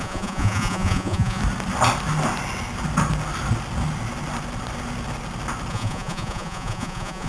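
Footsteps and handling noise as an acoustic guitar is fetched and slung on: a few soft knocks and scuffs in the first half, then only a faint steady room hum.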